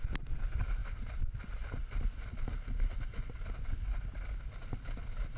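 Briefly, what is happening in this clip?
Water skis planing fast across lake water, a steady rush of water and spray with a heavy wind rumble on the camera's microphone.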